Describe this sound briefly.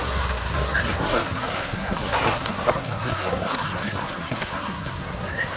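Wind on the microphone and harbour water, with a steady low rumble underneath.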